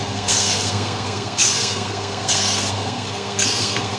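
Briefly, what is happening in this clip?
Pyramid-bag vertical form-fill-seal packing machine running.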